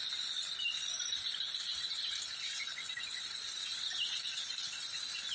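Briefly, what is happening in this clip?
Steady chorus of insects, two even high-pitched buzzing tones. A few short low thumps break in.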